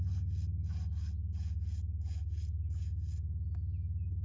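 Concrete mixer running with a steady low hum. Over it, a rhythmic rasping swish about three times a second stops about three and a half seconds in.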